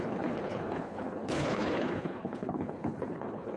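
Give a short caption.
New Year's Eve fireworks and firecrackers going off in a continuous scatter of pops and bangs.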